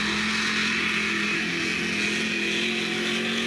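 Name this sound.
truck engine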